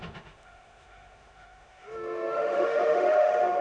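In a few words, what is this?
steam locomotive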